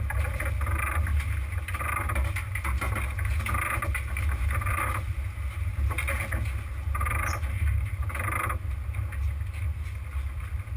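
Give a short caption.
Luhrs sportfishing boat's engine running in a steady low rumble, with irregular short splashes of water over it.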